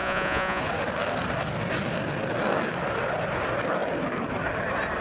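Military fighter jet flying a display pass, its engine noise a steady rush that swells slightly about halfway through.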